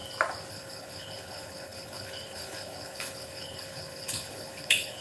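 Steady, evenly pulsed high-pitched chirping of an insect, over a faint steady hum. A few short clicks from eating at the table break in, the loudest near the end.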